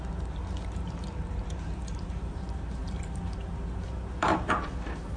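Milk being poured into mashed potatoes in a pot and stirred in, soft and faint over a steady low hum. About four seconds in come two quick sharp knocks of the spoon against the pot.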